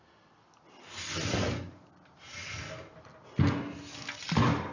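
Cast-iron engine block of a John Deere Model E hit-and-miss engine being slid and turned over on a wooden workbench: a scraping slide about a second in, then two knocks with a short ring as the block is set down near the end.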